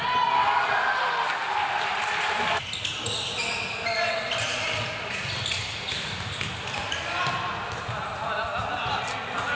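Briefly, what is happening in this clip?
Handball bouncing and thudding on a sports-hall court during play, with players' and spectators' shouts and calls, in a large hall.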